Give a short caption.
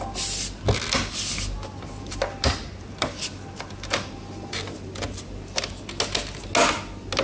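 Mechanical channel-selector push buttons on an old National mini TV being pressed, clicking and clacking.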